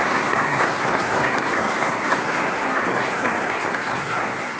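Audience applauding: a room of people clapping steadily, easing off slightly near the end.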